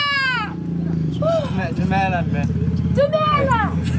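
A person's voice gives a long, loud cry that falls in pitch at the start, followed by shorter vocal calls, over a steady low background noise.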